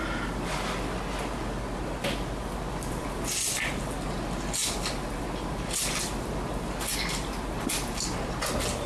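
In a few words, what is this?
eating noodles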